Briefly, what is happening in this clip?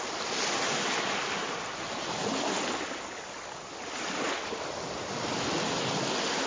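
Sea waves breaking on the shore.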